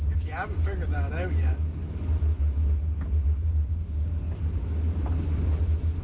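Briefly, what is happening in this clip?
Komatsu PC200 excavator's diesel engine running with a steady low drone, heard from inside the cab.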